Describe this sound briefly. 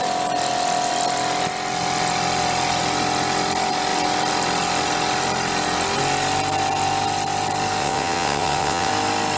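Vintage two-stroke outboard motor running steadily at speed, pushing a small boat.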